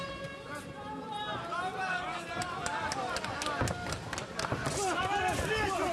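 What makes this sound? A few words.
horn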